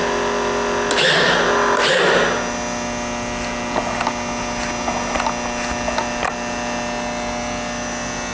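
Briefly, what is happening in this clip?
Steady electrical hum from the radio-control Beaver floatplane model.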